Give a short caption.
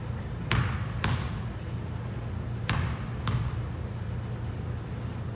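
A basketball bouncing on a court floor, about eight separate bounces at uneven intervals, over a steady low hum.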